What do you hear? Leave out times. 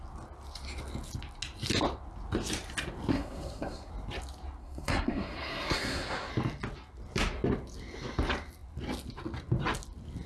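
Boning knife clicking and scraping against a plastic cutting board as raw chicken thighs are deboned, with wet tearing as the meat and skin are pulled apart by hand.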